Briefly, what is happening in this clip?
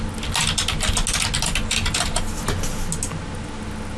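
Computer keyboard typing: a quick run of keystrokes.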